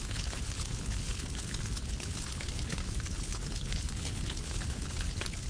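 Wood fire of charred logs over glowing embers, crackling with many small, irregular pops over a low steady rumble.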